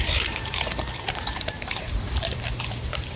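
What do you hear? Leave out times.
A dog chewing raw gilt-head bream, with irregular wet crunches and snaps as its teeth break through the fish.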